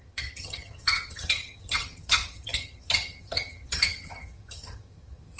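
Metal teaspoon clinking and scraping against a glass jar as flour-and-water batter is spooned out, in quick repeated ringing taps, about two or three a second, with one louder clink near the end.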